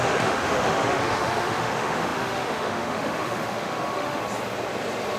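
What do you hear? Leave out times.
BNSF freight train rolling past.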